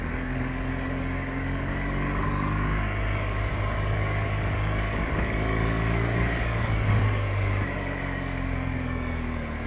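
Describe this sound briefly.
Motorcycle engine running at road speed, its note rising and falling several times with throttle and gear changes.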